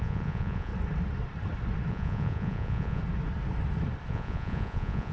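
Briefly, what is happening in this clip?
Wind rushing over an action camera's microphone on a road bike moving at about 22 mph: a loud, steady, deep rush with no break.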